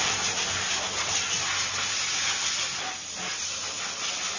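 A loud, steady hiss, like air or gas rushing out under pressure.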